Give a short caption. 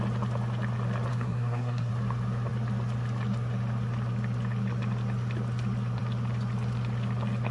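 Kimchi bean-sprout soup simmering in a steel pot, with scattered small bubbling pops over a steady low hum.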